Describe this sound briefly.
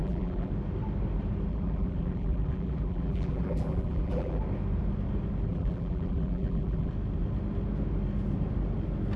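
Steady running noise of a train heard from inside the passenger carriage: a constant low hum under an even rumble, with a few light clicks.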